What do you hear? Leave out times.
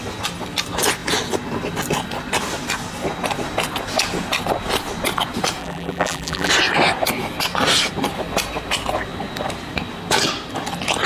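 Close-up eating sounds: rapid wet mouth clicks and lip smacks from chewing, with noisy slurps of marrow being sucked from braised bone pieces.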